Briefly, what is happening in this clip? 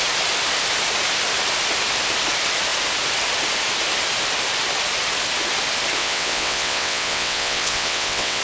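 Steady thunderstorm rain falling on lawns, pavement and a roof, an even hiss.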